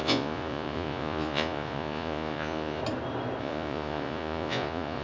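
Sugar syrup boiling under kalo jam sweets in a metal saucepan on a gas stove, a steady bubbling hiss, with a metal spoon clicking against the pan a few times as the sweets are stirred.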